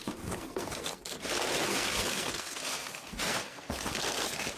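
Crumpled brown kraft packing paper rustling and crackling as it is pulled out of a cardboard box, loudest about one and a half seconds in. Near the end, the plastic bag around the packaged pillow crinkles as it is gripped.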